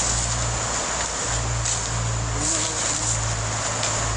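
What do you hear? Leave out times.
Wind buffeting the microphone, a heavy rumble that comes and goes, with a few crunches of dry bamboo leaves underfoot.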